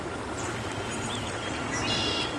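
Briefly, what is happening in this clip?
Outdoor ambience by a flooded wetland with carp spawning in the shallows.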